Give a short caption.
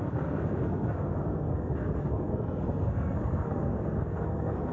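Kawasaki Ninja 250R's parallel-twin engine running at a steady cruise, heard under loud wind noise on the microphone.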